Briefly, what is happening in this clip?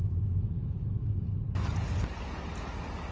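Steady low rumble of a car's engine and tyres heard from inside the cabin while driving.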